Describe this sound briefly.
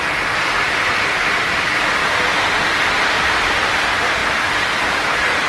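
Steady rushing noise of a large fuel fire burning in railway tank cars. After a cut, more fire noise overlaid by a steady high whine.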